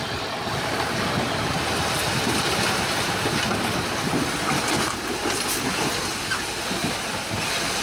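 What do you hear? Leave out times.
Heavy diesel earthmoving machinery running under load, with scattered clanks and knocks.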